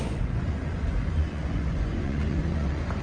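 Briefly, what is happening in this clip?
Road traffic: a steady low rumble of vehicle engines.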